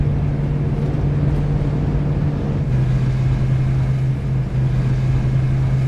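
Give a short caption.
Steady low drone of a vehicle engine with road rumble while driving; the engine's hum holds one pitch throughout.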